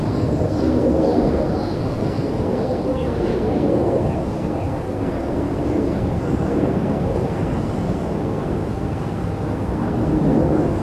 Rue de la Légion dHonneur, Saint-Denis, France - Jardin Pierre de Montreuil
This recording is one of a series of recording, mapping the changing soundscape around St Denis (Recorded with the on-board microphones of a Tascam DR-40).